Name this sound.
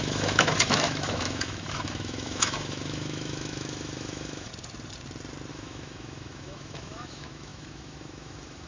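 motorcycle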